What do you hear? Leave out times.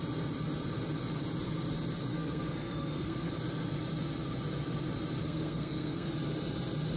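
A radio-controlled model jet's small turbine engine running at a steady speed, a constant high whine over a deep rushing noise.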